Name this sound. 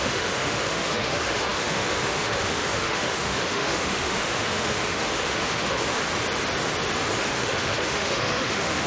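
waterfall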